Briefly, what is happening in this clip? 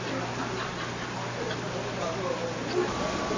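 Seafood-market ambience.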